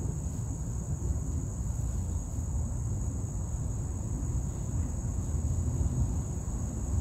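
Steady, high-pitched insect chorus, one unbroken shrill tone, over a low rumble.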